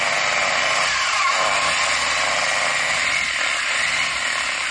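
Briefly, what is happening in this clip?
Handheld electric circular saw cutting into a concrete curb block, running steadily under load, its pitch dipping and recovering several times as the blade bites into the concrete.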